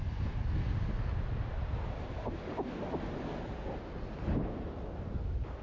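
Small surf waves washing up on a sandy beach, with wind rumbling on the microphone.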